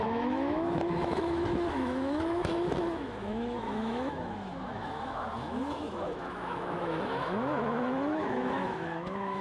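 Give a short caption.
Two drift cars battling in tandem, engines revving up and down over and over as the drivers work the throttle, with tyres screeching as they slide sideways.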